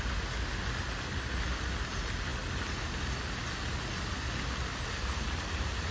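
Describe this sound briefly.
Steady hiss and splash of a park fountain's water jets falling into a stone basin, with a low rumble underneath.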